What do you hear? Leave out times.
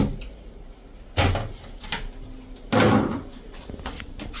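Several separate knocks and clunks of a plastic waste bin being handled.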